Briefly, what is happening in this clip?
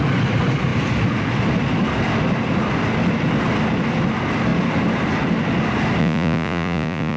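Diesel-hauled express passenger train running through a station at speed.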